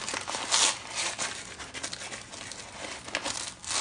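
A measuring cup scooping granulated sugar out of its bag: the bag crinkles and the sugar rustles, loudest about a second in and again near the end.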